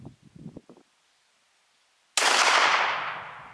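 A single shot from a 12-gauge Remington 870 pump shotgun firing a slug, about two and a half seconds in, sudden and loud, then tailing off over a second or so. A few soft low knocks come before it, then a short dead silence.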